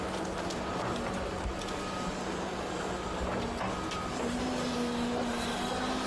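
Cat 330 excavator's diesel engine running steadily, with a few sharp clanks from the machine; the engine note steps up slightly about four and a half seconds in.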